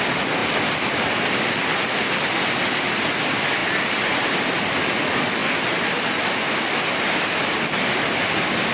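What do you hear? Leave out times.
A waterfall's falling water: a steady, hissing rush with no surges or pauses.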